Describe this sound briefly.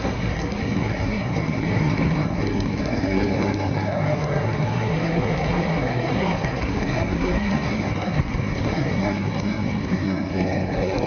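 Onboard sound of a Suzuki SV race bike's V-twin engine at racing speed. The revs drop and climb again several times as the bike brakes into corners and accelerates out.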